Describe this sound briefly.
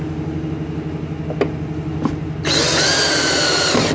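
Cordless drill/driver running in short runs, drilling pilot holes and driving screws into a pine drawer front to mount metal handles.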